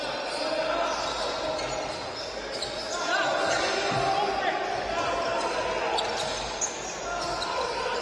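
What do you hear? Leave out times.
Basketball game in a large gym: the ball bouncing on the hardwood floor and players' and coaches' voices echoing in the hall.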